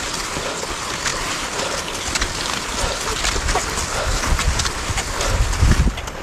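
Steady hiss and scattered crunching of movement on snow, with wind rumbling on the microphone, strongest near the end.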